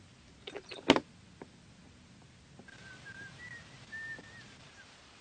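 A few light clicks, then one sharp loud snap about a second in: the door of a homemade bucket pigeon trap slamming shut behind a pigeon. Near the middle a faint wavering whistle runs for about two seconds.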